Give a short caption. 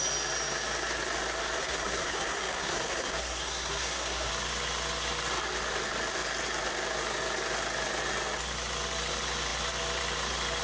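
Belt grinder running with a leaf-spring steel cleaver blade being ground against the belt, in several short stretches that change abruptly.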